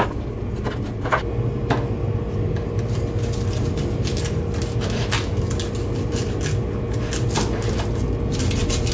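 Chef's knife slicing carrot and then a shallot on a plastic cutting board: irregular sharp taps of the blade striking the board, coming closer together in the second half.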